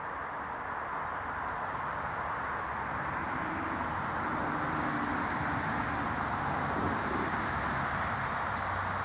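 Steady outdoor background rumble of distant vehicle traffic, growing slightly louder, with a low hum coming in over the last few seconds. The crossing's warning bell is not ringing.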